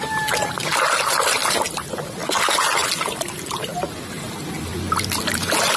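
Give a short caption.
A hand swishing and splashing in a tub of muddy water, washing a toy: irregular sloshes and splashes, some louder than others.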